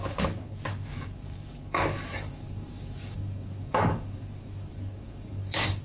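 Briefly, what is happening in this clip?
Kitchenware clinking and knocking at intervals on a wooden chopping board: a ceramic bowl and utensils being set down.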